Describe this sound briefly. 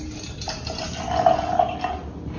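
Water poured from a thermos flask into a small baby bottle, a short trickle with a filling tone.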